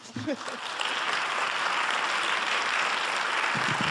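Audience applauding. The applause starts about a second in, after a brief laugh, and then holds at a steady level.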